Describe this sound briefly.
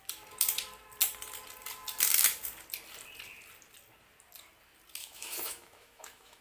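Crisp fried papad being bitten and chewed.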